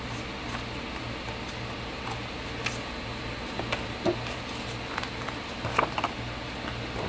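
Paper leaflets being handled and lifted out of an open colour-pencil tin: a few faint rustles and light taps, the sharpest about six seconds in.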